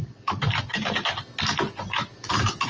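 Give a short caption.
Typing on a computer keyboard.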